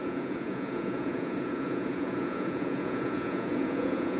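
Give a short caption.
Steady room noise, a continuous hiss and hum.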